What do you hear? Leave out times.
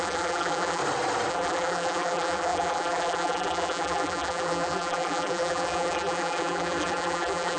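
Motorized meat grinder running steadily under load, an even motor hum with no change in pitch or level, as it grinds chocolate and pushes it out through the cutting plate.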